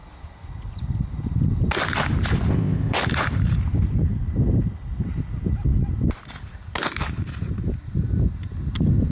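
A 12 bore side-by-side shotgun fired three times: two shots about a second apart around two seconds in, and another about seven seconds in. Wind buffets the microphone between the shots.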